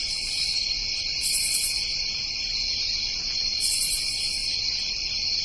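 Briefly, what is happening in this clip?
A steady chorus of insects, of the cricket kind.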